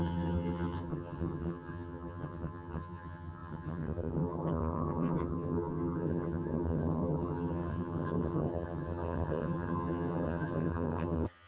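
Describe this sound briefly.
Turbulent river rapids heard underwater through a submerged action camera: a dense, muffled gurgling rush of churning water and bubbles.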